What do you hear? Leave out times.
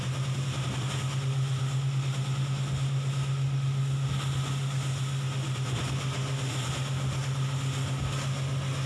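Boat's outboard engines running steadily: a constant low hum over a wash of noise, unchanging throughout.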